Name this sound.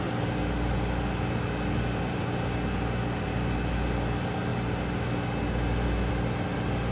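machine hum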